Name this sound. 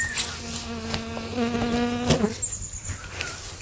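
insect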